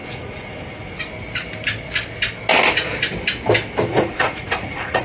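A marker making a few short faint strokes on a paper label, then a sharp knock about two and a half seconds in followed by a run of light clicks and knocks as things are handled on a workbench.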